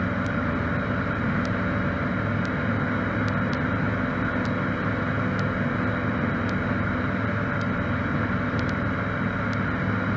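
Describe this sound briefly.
Steady drone of a Cessna 152's four-cylinder Lycoming O-235 engine and propeller in cruise flight, heard from inside the cockpit.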